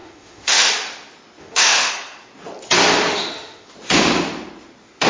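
Sword blows striking a shield in a steady rhythm, six hits a little more than a second apart, each one sharp and ringing out in the room's echo.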